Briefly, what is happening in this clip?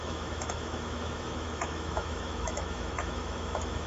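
Computer mouse clicks, sporadic and faint, over a steady low hum.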